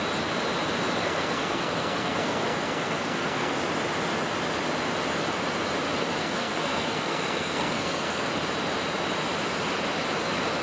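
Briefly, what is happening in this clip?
Four-strand rope twisting machine running at speed, its rotating strand frame and drive making a loud, steady mechanical whir with a faint high whine over it.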